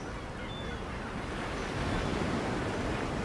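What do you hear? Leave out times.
Ocean surf breaking on a sandy beach.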